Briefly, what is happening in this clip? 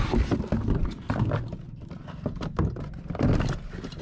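Metal clinks, scrapes and knocks at uneven intervals as tools and parts are handled while working on an air conditioner condenser's fan motor mounting, over a steady low hum.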